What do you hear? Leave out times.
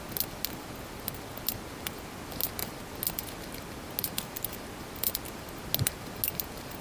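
Single hole punch snapping through the thin metal rim of a 3 oz Fancy Feast can.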